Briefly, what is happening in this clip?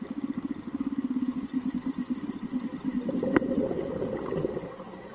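Scuba diver's breathing heard underwater.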